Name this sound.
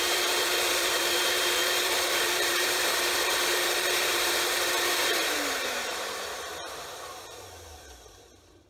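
blender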